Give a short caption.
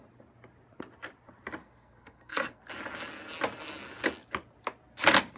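Irregular light clicks.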